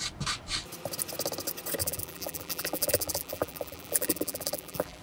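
Thin wooden stick stirring and scraping two-part epoxy on painter's tape over a wooden bench: a quick run of small scratches and light taps that stops about a second before the end.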